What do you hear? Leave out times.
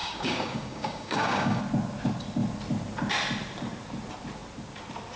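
Plastic waste such as bottles and packaging, crackling and knocking in a series of separate sharp hits, each with a short fading tail.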